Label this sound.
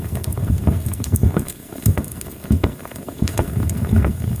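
horse hooves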